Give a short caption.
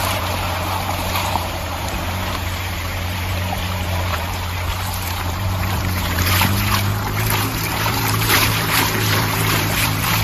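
A river boat's motor running with a steady low hum.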